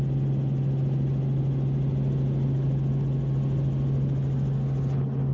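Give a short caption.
Helicopter noise heard from aboard: a loud, steady drone with a strong low hum.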